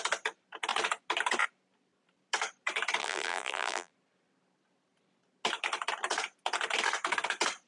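Typing on a computer keyboard: quick runs of key clicks in several bursts, with a pause of about a second and a half midway.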